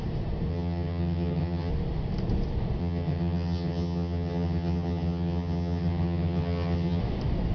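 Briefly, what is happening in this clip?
Running noise inside a moving electric train car: a steady, loud rumble of wheels and running gear on the rails.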